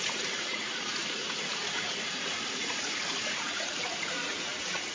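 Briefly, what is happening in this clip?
Kitchen tap running in a steady stream, the water splashing onto a rugged tablet held under it and into the sink.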